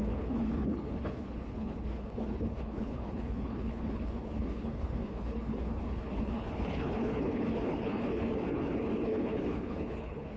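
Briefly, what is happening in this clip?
Twilight Express sleeper train running at speed, heard from inside a passenger car: a steady rumble of wheels on rail with a constant low hum.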